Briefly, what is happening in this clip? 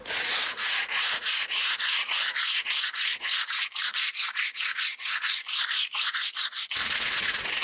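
Hand-sanding the flat of a steel bowie knife blade with an abrasive pad.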